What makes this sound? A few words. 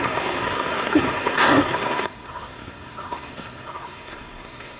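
chicken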